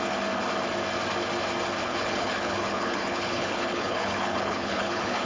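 Bench drill press running steadily with a constant hum, its bit boring a 7 mm test hole into a small strip of hardwood.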